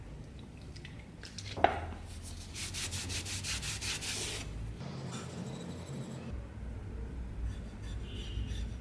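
A cloth rubbed quickly back and forth along a steel knife blade, after a single sharp clink with a brief ring about one and a half seconds in.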